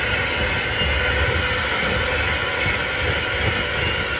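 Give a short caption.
Electric hand mixer running at low speed, its beaters churning softened butter and sugar in a glass bowl: a steady, even motor sound.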